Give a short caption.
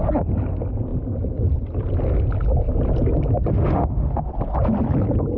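Wind buffeting the microphone and water rushing and spraying along an outrigger canoe as it surfs a wave.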